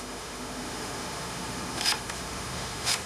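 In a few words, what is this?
knife carving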